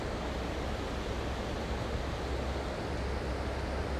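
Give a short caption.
Steady rushing of water pouring through a dam spillway, with a deep rumble underneath.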